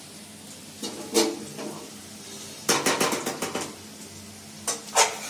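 Metal spatula scraping and clinking against a metal kadhai and a steel plate as fried potato cubes are scooped out: a knock about one and a half seconds in, a rattle of quick clicks around three seconds, and two sharp clanks near the end.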